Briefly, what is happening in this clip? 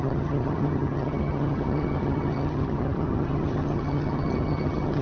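Steady rumble of a JR Ome Line electric commuter train running, heard from inside the carriage.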